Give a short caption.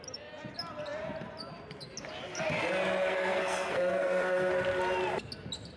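Basketball bouncing on a hardwood court in a large gym.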